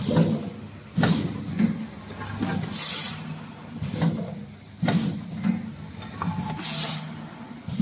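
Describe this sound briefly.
Vertical form-fill-seal packing machine with a volumetric cup filler running through its bagging cycle on grain.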